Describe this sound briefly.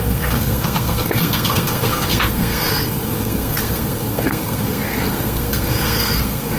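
A cinnamon conure biting and chewing a strawberry held on a fork: faint, irregular small clicks and soft mouthing sounds of its beak working the fruit.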